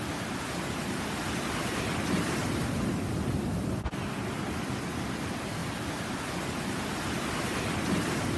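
Ocean surf breaking and washing up the beach: a loud, steady rush of waves and foam, with a brief drop about halfway through.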